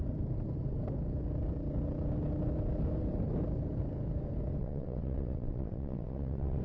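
Loud, steady ride-along noise from a motorcycle cruising on a highway: engine and road noise mixed with wind buffeting the microphone.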